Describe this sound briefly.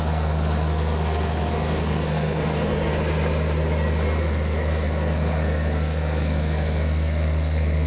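Passenger train's coaches rolling past at close range.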